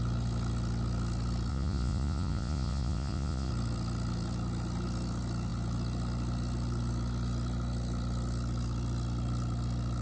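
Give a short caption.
Small vintage tractor engine running steadily at low speed as the tractor creeps along.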